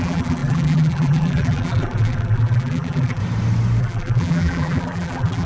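Bugatti Veyron's quad-turbocharged W16 engine driving past at low speed, a steady low rumble that swells about half a second in and then eases as the car moves away.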